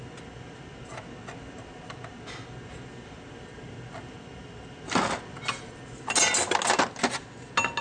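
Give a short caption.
Hammer striking a chisel against a steel motorcycle clutch basket.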